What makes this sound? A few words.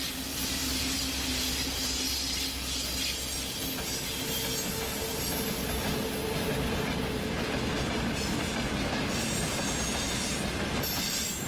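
freight train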